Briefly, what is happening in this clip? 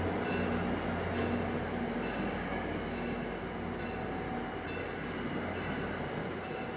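NJ Transit commuter train rolling slowly past close by.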